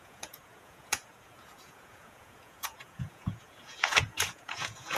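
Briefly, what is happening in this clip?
Fiskars curved applique scissors snipping appliqué fabric on a terry-cloth towel.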